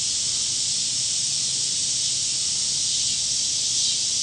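Steady high-pitched hiss with a faint low hum underneath, unchanging throughout; no distinct events.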